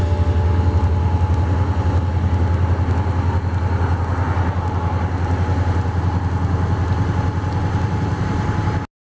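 Steady low rumble of Norfolk Southern diesel locomotives working through a rail yard. It cuts off abruptly about nine seconds in.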